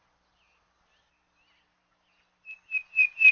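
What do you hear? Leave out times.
A small bird chirping in high, clear whistled notes.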